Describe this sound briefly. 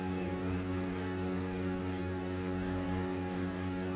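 Twin Pratt & Whitney PT6A turboprops and propellers of a DHC-6-300 Twin Otter droning steadily, heard inside the cockpit on final approach: a steady hum built of several strong low tones.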